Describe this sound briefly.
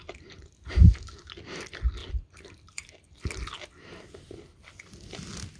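A cat biting and chewing on a Wiener sausage held close to its mouth: irregular wet smacks and chewing clicks.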